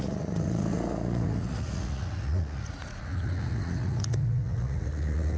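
A motor vehicle's engine running under load with a low engine note that rises in pitch, eases off briefly about halfway through, then pulls strongly again.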